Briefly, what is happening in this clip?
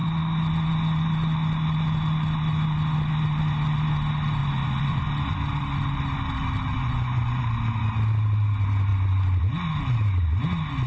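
Honda CBR600F4i inline-four sport-bike engine under way.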